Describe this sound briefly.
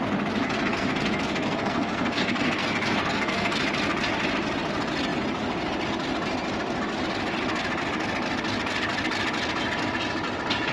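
Pakistan Railways PHA-20 Hitachi diesel-electric locomotive pulling a passenger train away from a standstill, its engine running under load.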